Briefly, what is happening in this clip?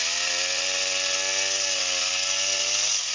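Stihl chainsaw running at full throttle while cutting through a felled tree trunk, the engine note sagging and recovering as the chain loads up in the wood.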